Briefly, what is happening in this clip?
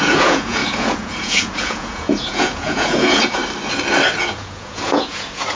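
Moulding sand being rammed into a wooden casting flask with a hand rammer.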